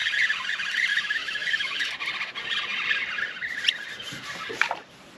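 Fishing reel being cranked to bring in a hooked crappie: a steady whirring of the reel's gears that stops about five seconds in. Two sharp clicks come near the end.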